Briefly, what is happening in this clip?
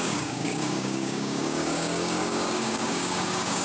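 A motorcycle engine running.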